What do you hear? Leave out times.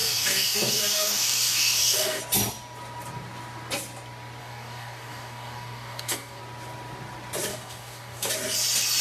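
Fadal VMC2016L CNC vertical machining center running its spindle warm-up, with a steady hum and a steady whine.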